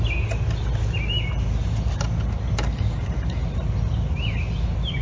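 A few sharp clicks of a key working in a shed door's T-handle lock, over a steady low rumble, with a bird chirping in short repeated notes.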